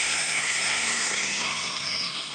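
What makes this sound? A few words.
angle grinder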